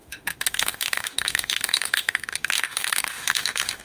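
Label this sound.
spray can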